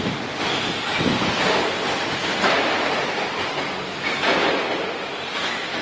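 Radio-controlled off-road cars running on a dirt track: a steady rushing noise of motors and tyres on dirt that swells several times as cars pass close or accelerate.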